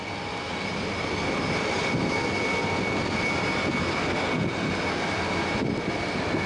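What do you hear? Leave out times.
Jet airliner engines running on the airport apron: a steady high whine over a broad rumble.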